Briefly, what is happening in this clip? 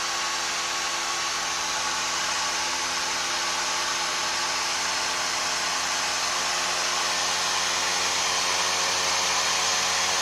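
AMD Radeon HD 6990 graphics card's blower fan running at high speed: a loud, steady whoosh with a whine of several steady tones underneath.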